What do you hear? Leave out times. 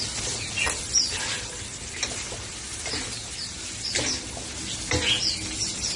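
Wooden spatula stir-frying yellow egg noodles and cabbage in a nonstick wok, with irregular clacks and scrapes against the pan over a steady frying sizzle.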